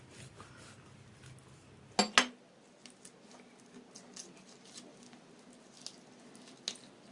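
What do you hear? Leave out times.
Knife cutting raw hake on a cutting board during filleting: quiet, scattered clicks and scrapes, with a few sharper knocks of the blade or fish against the board.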